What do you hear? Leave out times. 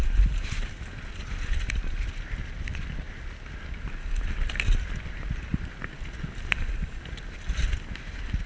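Diamondback Recoil 29er mountain bike ridden over a dirt singletrack, heard from a helmet-mounted GoPro: wind buffeting the microphone and the tyres rumbling over the ground, with scattered sharp clicks and rattles from the bike over bumps.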